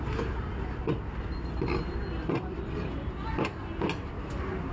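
Heavy curved knife chopping through fish onto a wooden cutting board: about six sharp strikes at uneven intervals.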